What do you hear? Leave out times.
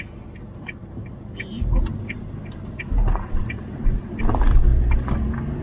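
Inside the cabin of a Suzuki Jimny JB64 on a gravel road: uneven rumbling with knocks and thumps from the tyres and suspension over the rough surface.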